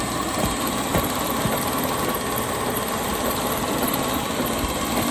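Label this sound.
water pump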